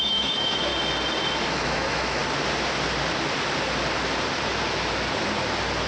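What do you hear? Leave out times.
Steady, even rushing noise of a large congregation in a prayer hall while it is prostrate and silent between the imam's calls.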